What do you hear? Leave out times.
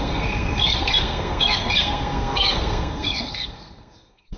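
Male Eurasian nuthatch singing.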